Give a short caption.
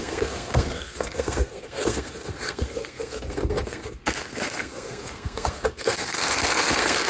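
A multitool blade slitting and scraping along the packing tape of a cardboard box, with tearing and the flaps being pulled open.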